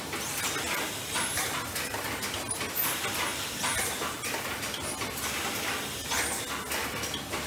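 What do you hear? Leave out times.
Katahisa-do Auto Prester cup filling and sealing machine running: a continuous clatter of clicks and clinks.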